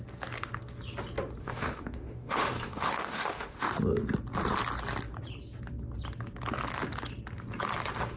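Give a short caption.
Clear plastic bag wrapping on detailing-product bottles crinkling and rustling as the bottles are handled, in irregular bursts.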